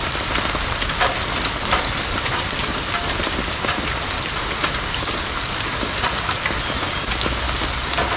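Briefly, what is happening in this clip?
Steady rain falling on wet leaves and ground: an even patter of many small drops, with no let-up.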